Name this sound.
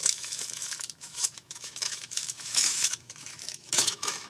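foil wrapper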